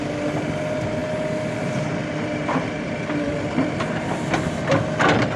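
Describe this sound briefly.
Backhoe loader's diesel engine running steadily under load while the backhoe digs soil, with a steady hum that drops out briefly now and then. Scattered knocks and clatters from the bucket and falling earth.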